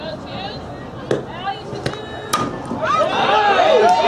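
A softball bat hitting a pitched ball about two and a half seconds in: a sharp crack followed by a brief ring. A smaller knock comes about a second in. The impact is followed by spectators shouting and cheering.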